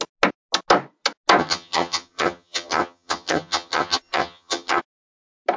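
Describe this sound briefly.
Small magnetic balls clicking and snapping together in quick runs of sharp clicks, with a few short rattles between, as pieces are being assembled.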